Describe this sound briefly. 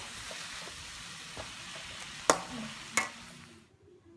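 Egg noodles and vegetables sizzling in a hot wok while a spatula stirs and tosses them, with three sharp clangs of the spatula against the wok.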